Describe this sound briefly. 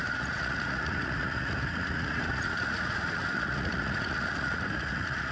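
Wind rushing steadily over a helmet-mounted camera on a Yamaha Drag Star 1100 V-twin cruiser riding at speed, with the motorcycle's engine and tyres running beneath.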